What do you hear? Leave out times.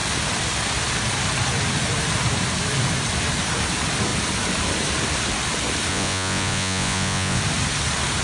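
Large ornamental fountains running: a tall central jet and many smaller jets falling back into the pool, a steady rush of splashing water with no break.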